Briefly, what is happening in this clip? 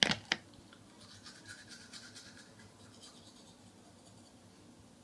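Manual toothbrush scrubbing teeth, faint rapid scratchy strokes.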